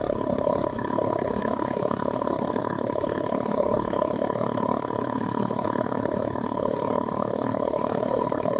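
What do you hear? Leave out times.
Motorcycle engine of a passenger tricycle (motorcycle with sidecar) running steadily under way, heard from the sidecar.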